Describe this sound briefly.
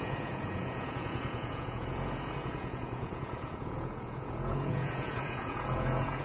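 Vintage Ski-Doo snowmobile's two-stroke engine running under way.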